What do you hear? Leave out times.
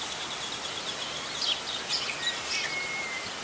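Outdoor ambience.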